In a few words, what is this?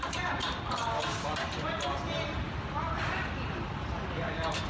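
shop press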